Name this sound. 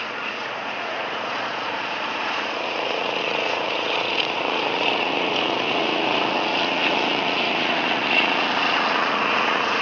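engine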